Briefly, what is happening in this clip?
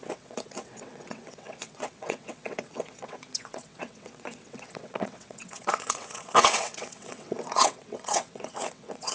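Close-miked biting and chewing of deep-fried Japanese curry bread. Its crisp breadcrumb crust crackles under the teeth.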